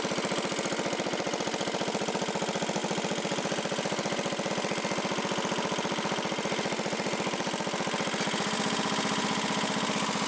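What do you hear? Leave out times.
1967 Sears Suburban 10 garden tractor's engine running steadily, loud and close.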